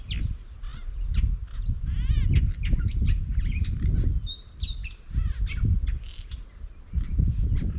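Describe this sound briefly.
Several birds chirping and calling in quick, varied notes, over a low, uneven rumble.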